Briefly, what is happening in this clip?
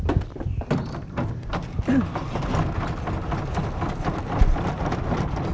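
Horizontal window blinds being drawn up, their slats rattling and clattering.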